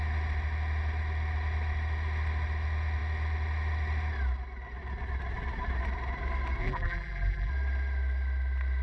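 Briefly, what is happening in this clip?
Triumph Thruxton 900's parallel-twin engine running steadily at cruising revs while the motorcycle is ridden.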